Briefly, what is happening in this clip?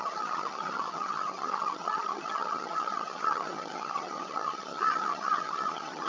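A flock of waterfowl honking.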